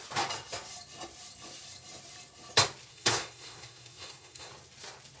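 Wooden slotted spoon stirring and scraping diced potatoes in a nonstick frying pan, with two sharp knocks about halfway through. The potatoes are frying in oil that they are soaking up.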